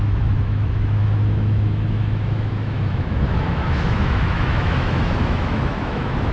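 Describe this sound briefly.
Honda Odyssey minivan driving, heard from a camera on its roof: a steady low rumble of road and engine noise with wind rushing over the microphone.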